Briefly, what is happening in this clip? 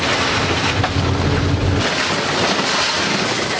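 Toyota Coaster bus driving over a heavily corrugated gravel road: a loud, continuous rattle and clatter of the body and loose fittings over road noise, from the constant washboard shaking.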